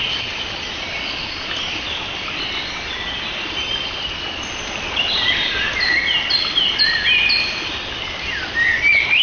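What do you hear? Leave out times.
Several songbirds singing, short chirping and warbling phrases overlapping one another throughout.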